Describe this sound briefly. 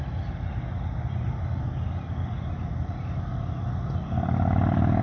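Freight train rolling slowly away, a steady low rumble.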